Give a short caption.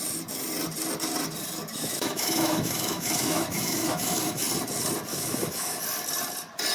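Turning tool cutting a large glued-up wooden cylinder spinning on a wood lathe, throwing off shavings: a rough, scraping hiss that breaks off briefly again and again as the tool is eased off.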